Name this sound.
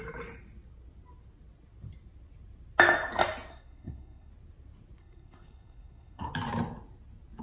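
liquid pouring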